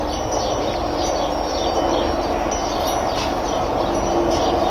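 Steady low background noise with faint, short high chirps scattered through it.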